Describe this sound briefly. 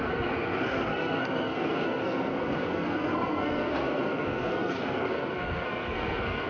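Dragline excavator working: a dense, steady mechanical running noise with a faint high whine, and a few light knocks.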